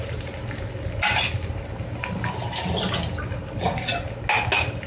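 Eggs frying quietly in an onion-and-masala base in a pan, a faint sizzle, with short clatters of kitchen utensils twice: about a second in and again near the end.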